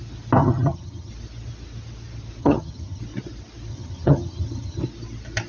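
Three sharp knocks about two seconds apart as a red tilt-head stand mixer is handled and its head lowered onto the steel bowl, then a couple of light clicks. Near the end the mixer's motor starts and runs with a steady hum, beginning to mix flour into creamed butter.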